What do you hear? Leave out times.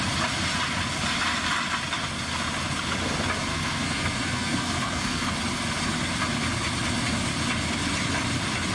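Heavy machinery running steadily: a Kobelco tracked excavator's diesel engine working as it digs, amid the noise of a gravel-screening plant.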